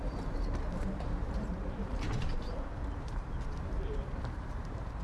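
Outdoor ambience: a low steady rumble, light footsteps on stone paving and faint distant voices, with one louder thump about halfway through.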